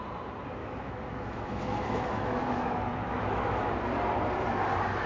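A motor vehicle's engine and road noise: a steady low rumble that grows gradually louder.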